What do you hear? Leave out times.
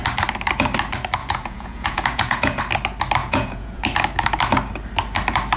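Typing on a CIY Tester68 mechanical keyboard with lubed Akko Lavender Purple tactile switches and honey milk keycaps: a fast, continuous stream of key clacks with a few short pauses between bursts.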